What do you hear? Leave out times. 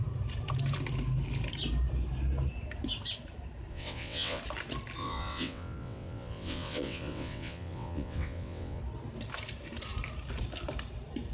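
Soft sand slab crumbling in a tub of water as hands break off pieces and squeeze and swish them: irregular splashing, sloshing and wet crumbling, over a steady low rumble.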